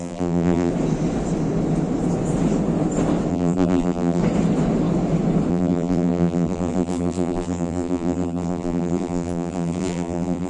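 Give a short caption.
Moskva 2020 metro train running through the tunnel, heard from inside the passenger car: a steady, loud running noise of wheels and traction gear, mostly low in pitch, with a few sharp rail clicks.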